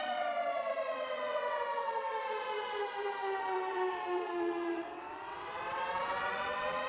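Federal Sign & Signal 3T22 three-tone outdoor warning siren on its attack cycle: the chord winds down in pitch for about five seconds, then starts climbing again. Its level drops a little as the rise begins, when the chopper motor is powered and the dampers shut.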